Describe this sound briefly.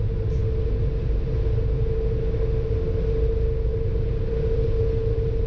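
Inside the cabin of a Citroën C6 2.7 V6 HDi diesel at autobahn speed: a steady low rumble of road and drivetrain, with a constant hum held at one pitch over it.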